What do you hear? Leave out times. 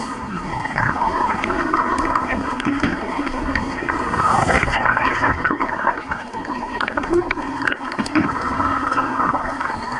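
Scuba regulator breathing underwater.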